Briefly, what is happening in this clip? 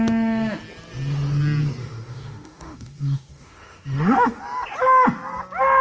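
Cattle mooing.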